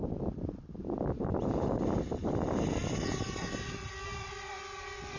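DJI Spark mini quadcopter's electric motors and propellers spinning up as it lifts off, coming in about a second in and settling into a steady, many-toned whine as it hovers.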